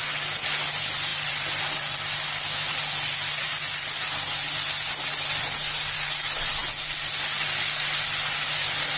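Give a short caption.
Chilli chicken with onions and capsicum sizzling in a metal kadai as it is stir-fried: a steady frying hiss, with the spatula now and then scraping and knocking against the pan.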